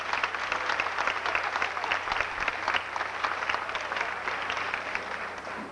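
Audience applause, many hands clapping steadily and dying away near the end.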